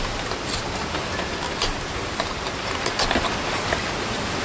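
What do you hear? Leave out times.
Schrade Frontier SCHF42D knife carving a wooden spatula blank by hand.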